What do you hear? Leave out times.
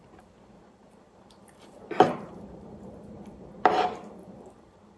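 Metal spoon and fork clinking and scraping against each other and a wooden tray as food is scooped up.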